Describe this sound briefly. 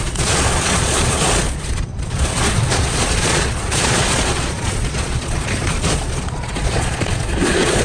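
Newspaper and a plastic carrier bag rustling and crinkling as hands unwrap a clay pot.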